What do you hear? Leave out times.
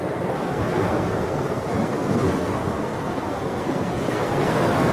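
Wind and small waves washing at the edge of a shallow saline lake.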